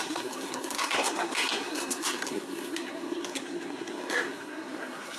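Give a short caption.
Paper-foil lid being peeled and torn off a plastic instant oatmeal cup: a run of crinkles, rips and clicks as the cup is handled on a stone countertop.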